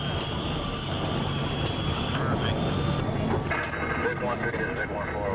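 Armored military truck driving over rough desert ground: steady engine drone and road noise with scattered light rattles and clicks.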